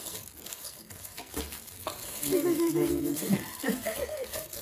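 Plastic-gloved hands tossing and squeezing cut Chinese chives in a stainless steel bowl, a crinkly rustle of glove and leaves. A person's voice holds one drawn-out sound for under a second about two and a half seconds in, with short voice sounds near the end.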